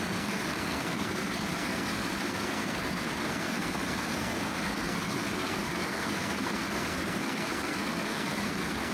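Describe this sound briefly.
Fast-flowing rainforest creek rushing and splashing over rocks, a steady, even rush of water.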